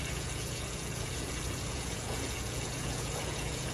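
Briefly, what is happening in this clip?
Dexter T900 front-loading washer tumbling a wet load: a steady low motor hum with water and laundry swishing in the drum.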